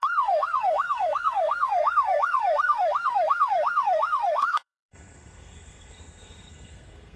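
Ambulance siren in a fast up-and-down wail, about three sweeps a second, cutting off abruptly about five seconds in. After it comes a quieter low traffic rumble.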